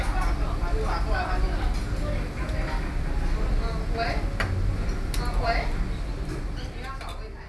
Sec., Tingzhou Rd., Zhongzheng Dist., Taipei City - Hot pot shop
Dining in the hot pot shop, Binaural recordings